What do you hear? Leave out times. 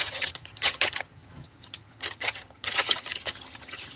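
Clear plastic packing bags crinkling and rustling in quick, irregular bursts of crackle as fabric pouches are slipped in and packed.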